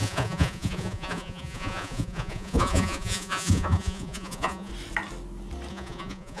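Miniature bull terrier at play, making scuffling, clicking and mouthing noises, with two louder low sounds a little under a second apart near the middle.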